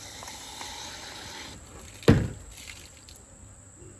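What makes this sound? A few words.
insects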